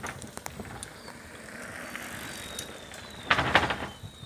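Bicycles being ridden, with light ticking and clicking, and a louder burst of rattling about three and a half seconds in.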